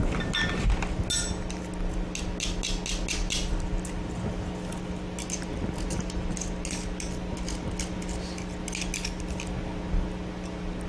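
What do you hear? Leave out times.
Stainless-steel garlic press squeezing garlic cloves, with scattered metal clicks and short scrapes as a knife clears the pressed garlic from the press over a ceramic dish. A faint steady hum runs underneath.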